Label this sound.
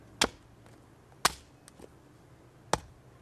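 axe chopping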